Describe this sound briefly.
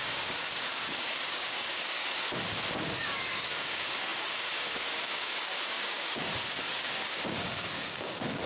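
Aerial firework shells bursting overhead: about half a dozen separate booms over a constant dense hiss.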